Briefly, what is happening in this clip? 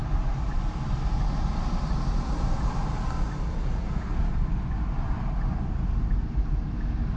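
A car driving on city streets: a steady low rumble of engine and road noise, with several swells of higher tyre and traffic noise along the way.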